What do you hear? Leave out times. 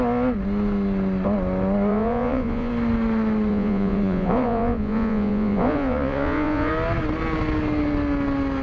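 2006 Suzuki GSX-R600 sportbike's inline-four engine under way.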